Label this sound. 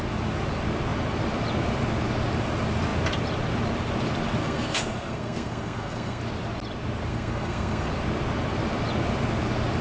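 ambient noise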